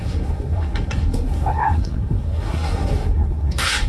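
A pre-pressurised hand-pump garden sprayer lets off a short, loud hissing jet of spray near the end, with the nozzle set to a harsh stream. A steady low hum sits underneath, and a couple of faint high squeaks come about two seconds in.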